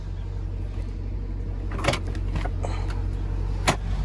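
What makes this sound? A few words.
handling noise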